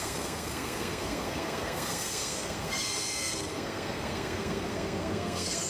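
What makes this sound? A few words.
train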